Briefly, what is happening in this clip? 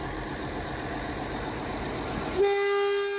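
Small diesel shunting locomotive's engine running as it hauls a line of unpowered steam locomotives, growing louder as it approaches.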